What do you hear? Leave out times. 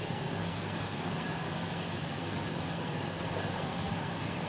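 Steady low hum with an even hiss and no distinct events.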